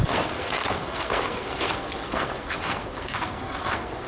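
Footsteps of one person walking on a snow-dusted forest path at a steady pace, about two to three steps a second, growing fainter as the walker moves away.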